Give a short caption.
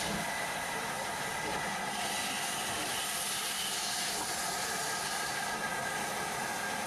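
LMS Class 5MT 'Black Five' steam locomotive hissing loudly, with steam blowing from its open cylinder drain cocks.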